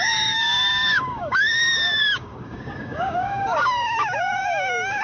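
Roller coaster riders screaming: two long, high screams in the first half, then several voices screaming together with a wavering pitch near the end, over the low rumble of the ride.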